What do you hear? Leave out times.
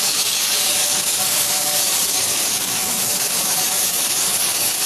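CNC gantry cutting machine's torch cutting through thick steel plate.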